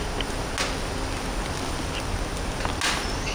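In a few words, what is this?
barbecue fork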